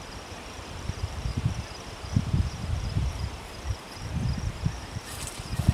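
A steady, pulsing high insect trill from the pond bank, over uneven low rumbles. About five seconds in come brief rustling crackles as someone stands and steps away through the grass.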